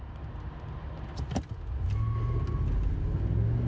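Ford 7.3L gas V8 in an F-250, heard from inside the cab: it runs low and quiet at a standstill, then about two seconds in the truck launches and the engine gets suddenly louder under full-throttle acceleration. A sharp click comes just before the launch.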